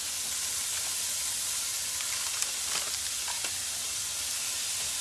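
Frozen cauliflower rice and vegetables sizzling steadily in a hot skillet on medium heat, with a few light ticks about halfway through.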